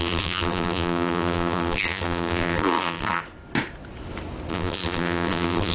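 Store-bought hen's eggs being cracked open over a glass mixing bowl: several short, sharp taps and shell cracks, scattered through, with another cluster near the end as the next egg is broken.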